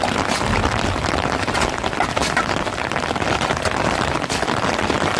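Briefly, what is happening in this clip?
Rain pattering steadily on a plastic sheet, with irregular sharp knocks and scrapes of a shovel digging into wet mud and stones.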